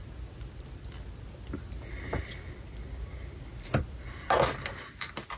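Small plastic clicks and taps of a Lego minifigure being handled and set down on a hard surface, with a sharper tap about four seconds in and a few more close together near the end.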